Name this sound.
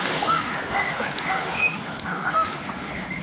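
goose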